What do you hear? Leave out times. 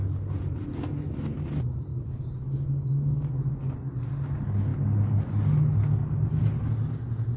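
A cloth rubbing and wiping over the glass of a framed picture, with a low rumble under it that swells and fades.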